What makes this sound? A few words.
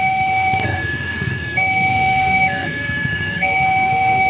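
level crossing alarm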